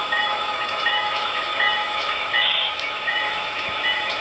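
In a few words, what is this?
model train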